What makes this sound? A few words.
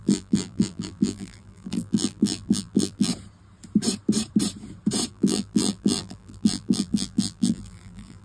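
marker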